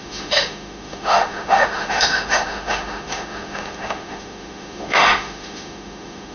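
Chef's knife chopping fresh herbs on a wooden cutting board: a quick run of short knife taps for a few seconds, followed by a single louder knock on the board about five seconds in.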